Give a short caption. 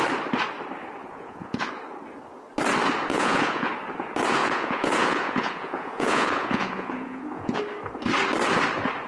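Aerial fireworks shots firing in rapid succession.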